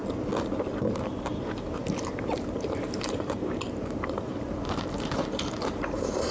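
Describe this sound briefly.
Close-miked chewing of a mouthful of rice and curry eaten by hand, with many sharp mouth clicks and smacks scattered throughout.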